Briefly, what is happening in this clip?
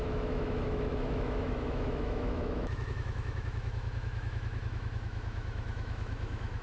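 2015 Yamaha MT-07's parallel-twin engine running steadily under way.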